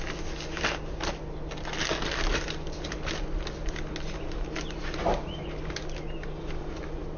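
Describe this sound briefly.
A plastic zip-top bag holding crushed saltine crumbs crinkling in short rustles as it is handled to coat morel mushrooms.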